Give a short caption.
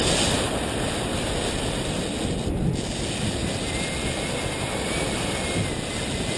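Airflow rushing over the camera microphone of a paraglider in flight: a steady, dense wind noise.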